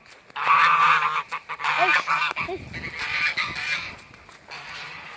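A flock of grey-and-white domestic geese honking: a run of loud, harsh calls in quick succession that grow fainter toward the end. A brief low rumble about two and a half seconds in.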